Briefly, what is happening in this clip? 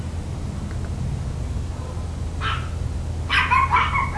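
Dogs barking in short outbursts, off and on: single barks and quick runs of three or four barks. A steady low hum runs underneath.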